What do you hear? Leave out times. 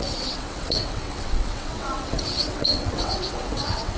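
Marker squeaking on a whiteboard in a string of short, quick strokes as numbers are written out.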